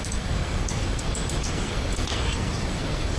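Irregular, scattered clicks of a computer keyboard and mouse being worked, about a dozen light strokes with one louder click a little past halfway.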